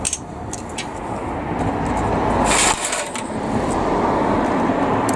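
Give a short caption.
Small metallic clinks and rattles from a loose bicycle chain and its parts being handled.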